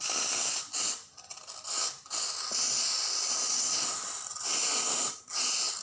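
Aerosol hair-removal foam spray hissing from the can in a series of short spray bursts, with one longer spray of about two seconds near the middle.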